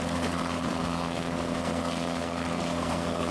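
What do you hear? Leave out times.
Medical helicopter running on the ground with its main and tail rotors turning: a steady, unchanging drone of engine and blades.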